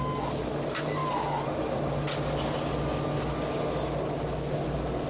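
Fishing vessel's engines and hydraulic deck machinery running with a steady low drone, as the crane works the brail net during sardine loading. Two short sharp knocks come about one and two and a half seconds in.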